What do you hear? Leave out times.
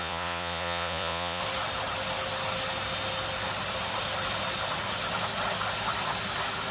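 Lockheed C-5M Super Galaxy's four General Electric F138 turbofan engines running at low power as the aircraft taxis, a steady jet rumble with a few constant tones held through it.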